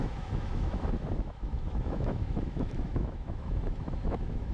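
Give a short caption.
Wind buffeting the microphone of a camera carried on a moving bicycle, a loud steady low rumble with frequent irregular knocks and rattles.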